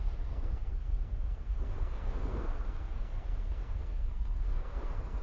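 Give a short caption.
Small surf waves washing up on a sandy beach, swelling and falling back a couple of times, under a steady low rumble of wind on the microphone.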